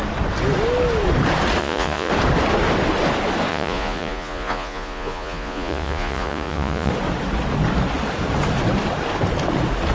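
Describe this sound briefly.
Wind buffeting the microphone over sea water washing against rocks, the rush swelling and easing.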